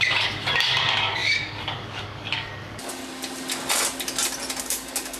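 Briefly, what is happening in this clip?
Metal clanking and rattling from hand tools and metal parts while a Toyota V6 is unbolted and hoisted out of a truck's engine bay.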